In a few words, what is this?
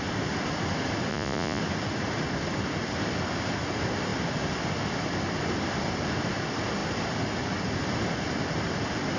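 river rapids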